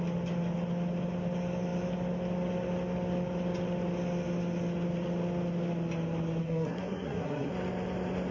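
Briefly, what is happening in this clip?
Sakpattana KM-D No.2 combine harvester with its 220 hp turbo diesel running while it cuts rice: a loud, steady mechanical drone.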